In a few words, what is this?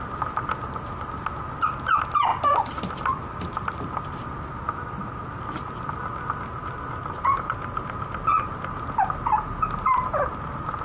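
puppy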